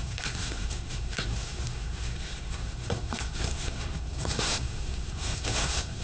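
A paper towel crinkling and rustling as hands wrap it around a bare foot, with a few sharp crackles and a longer rustle near the end, over a low steady hum.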